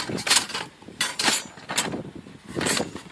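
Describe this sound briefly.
Hacksaw blades and metal hand tools clattering and scraping against each other as they are shuffled by hand in a cardboard box: a string of irregular sharp clinks and rattles.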